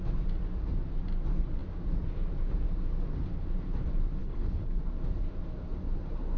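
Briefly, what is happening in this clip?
Cabin running sound of a KiHa 54-500 diesel railcar with twin Niigata DMF13HS engines: a steady engine drone under the rumble of wheels on rail.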